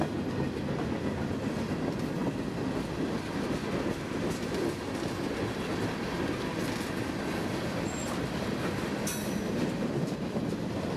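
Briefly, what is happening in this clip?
Freight cars of a mixed freight train (tank cars, autoracks, centerbeam flatcars) rolling past close by, with a steady noise of steel wheels running on the rails.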